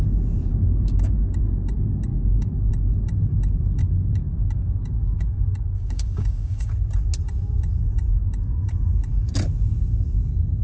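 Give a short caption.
Steady low rumble throughout.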